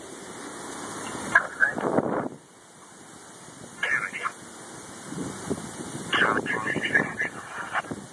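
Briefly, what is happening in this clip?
Police and fire dispatch radio traffic from a scanner.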